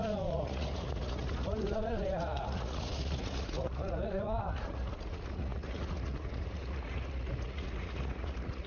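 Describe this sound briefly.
Wind buffeting the microphone and mountain bike tyres rattling over loose rock on a steep descent, a steady rushing noise throughout.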